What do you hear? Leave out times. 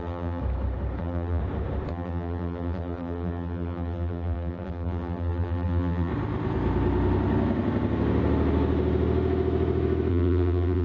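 AEC Routemaster double-decker bus's diesel engine running as the bus moves off and drives along.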